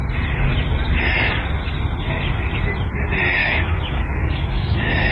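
Birds calling in short repeated phrases, about one every two seconds, over a low steady rumble of wind on the microphone.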